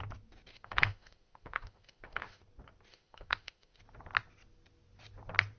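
Irregular light clicks and taps, a couple each second, with soft handling noise from something held in the lap.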